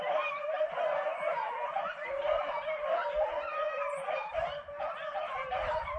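A pack of rabbit-hunting hounds baying together on a running rabbit's trail, many overlapping voices calling without a break. A low rumble on the microphone comes in about four and a half seconds in.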